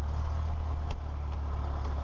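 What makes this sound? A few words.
aircraft engine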